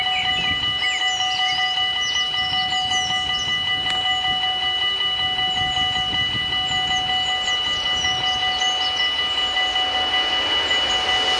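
Container freight train behind an electric locomotive approaching, its rumble growing over the last second or two. Birds chirp throughout, and a steady high ringing tone sounds under them.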